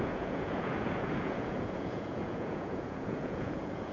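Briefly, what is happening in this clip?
Wind rushing over an action camera's microphone as a tandem paraglider flies through the air.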